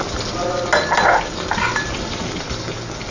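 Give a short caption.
Hands mixing and pressing a crumbly ragi flour and ghee laddu mixture in a stainless steel bowl: irregular scraping and rustling, with fingers knocking against the metal bowl now and then.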